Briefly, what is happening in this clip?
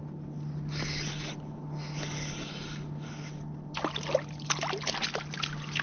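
A small sea bass being reeled up to a kayak.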